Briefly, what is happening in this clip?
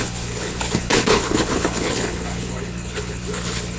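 A cardboard case being opened and the shrink-wrapped hobby boxes inside lifted out and set down: scattered knocks, clicks and rustles of cardboard and plastic.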